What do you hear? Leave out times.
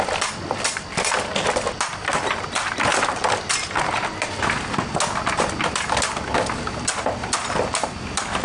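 Cleaver chopping young green coconuts off their bunch stalk.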